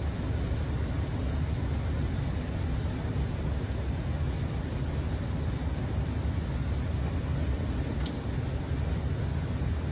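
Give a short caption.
Steady rushing cabin noise on an Airbus A320 flight deck in flight, mostly a deep low rumble, even and unchanging throughout.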